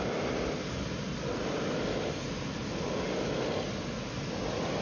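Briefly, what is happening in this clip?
Radio-controlled model wheel loader working in sand.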